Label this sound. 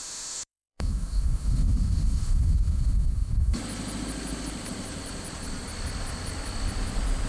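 rumble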